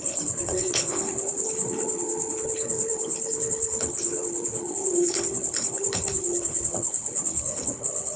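A cricket trilling steadily at a high pitch, with a few light clicks of stiff plastic craft wire being handled and knotted, the sharpest about a second in.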